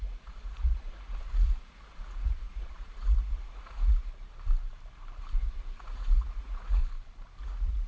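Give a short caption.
Shallow sea water washing at the shore.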